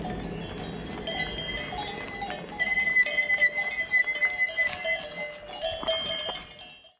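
Cowbells on grazing cows clanking and ringing irregularly, loudest from about two seconds in, over a steady rush of bicycle tyres rolling on gravel early on. The bells fade out just before the end.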